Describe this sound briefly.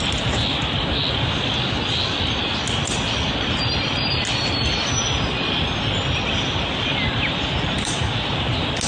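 Sharp metallic clicks of tent pole sections snapping together as the poles are assembled.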